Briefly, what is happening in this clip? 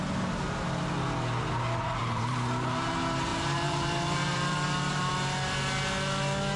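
Race car engine heard from inside the car during a heat race.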